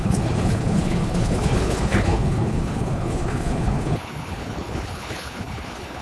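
Loud, steady rumble of storm wind and heavy sea heard from the bridge of a bulk carrier in a storm. About three and a half seconds in it cuts abruptly to quieter surf breaking on a rocky shore.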